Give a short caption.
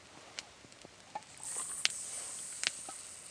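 Boiled water poured from a small metal camping pot into a steel mug.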